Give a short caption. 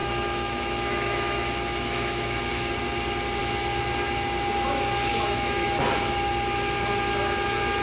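Roper Whitney AB1014K CNC sheet-metal folder running: a steady mechanical hum from its drive.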